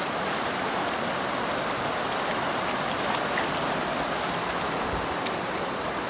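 Steady rushing of a fast, turbulent river flowing past.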